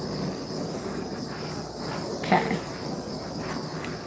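A faint, steady, high-pitched chirring drone, with one short soft vocal sound about two and a half seconds in.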